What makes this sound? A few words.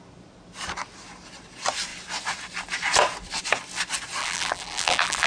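blister pack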